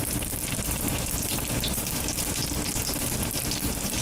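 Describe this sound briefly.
Spring rolls shallow-frying in hot oil in a sauté pan: a faint, steady sizzle with scattered crackles, a little stronger now and then.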